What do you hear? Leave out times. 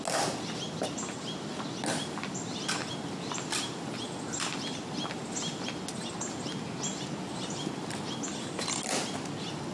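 Ceremonial guards' dress-shoe heels striking the stone plaza as they march.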